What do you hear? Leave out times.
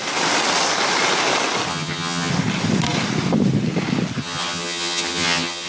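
Skis scraping and carving on hard-packed snow, the noise swelling and fading turn by turn, with wind rushing over the microphone.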